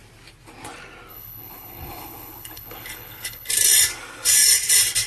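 Rubbing and scraping handling noise from an AR-15 lower receiver with its buffer tube fitted being picked up and handled in the hands, in several short bursts in the second half.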